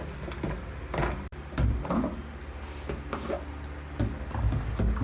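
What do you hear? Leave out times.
Plastic baby bottles, caps and containers knocking and clattering against each other and a plastic basin as they are picked up and moved, in irregular clicks and knocks with a few duller thumps.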